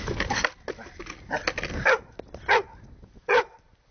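A dog barking at a skateboard: about four sharp barks, spaced under a second apart, after a brief low rumble at the start.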